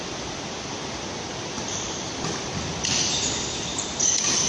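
Steady background hiss of a badminton hall. In the last two seconds, short scuffing bursts and a thin high squeak come from a doubles rally on the court, typical of players' shoes on the court floor.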